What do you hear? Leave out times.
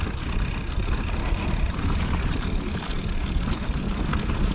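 Mountain bike trail noise: tyres rolling over dry dirt and fallen leaves, with frequent small clicks and rattles from the bike over bumps and a low rumble.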